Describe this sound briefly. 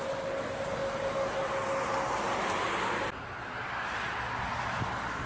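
A DAF CF85 tractor-trailer passes and pulls away with tyre and engine noise.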